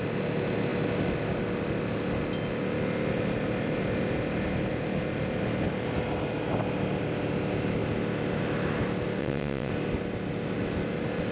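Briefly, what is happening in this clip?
2022 Yamaha MT-07's parallel-twin engine running through a full exhaust system while riding, its note rising and falling with the throttle and gear changes, over a steady rush of wind noise.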